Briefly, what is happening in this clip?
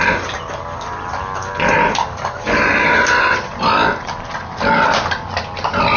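Sow grunting in a run of short calls as she eats feed from a concrete trough.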